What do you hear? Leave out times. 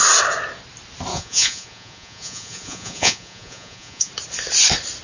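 Magic: The Gathering cards being handled in the hand.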